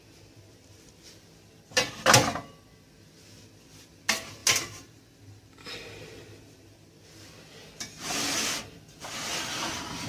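Kitchen drawers being shut and opened: two pairs of sharp knocks with a metallic clatter about one and a half and four seconds in, then a long sliding rumble near the end as a drawer of frying pans is pulled open.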